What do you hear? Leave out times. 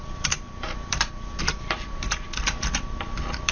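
Computer keyboard being typed on.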